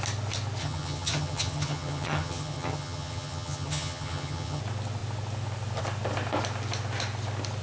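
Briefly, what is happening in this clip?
Small precision screwdriver clicking and scraping on the tiny screws and plastic frame of a Samsung Galaxy S2 as the screws are backed out.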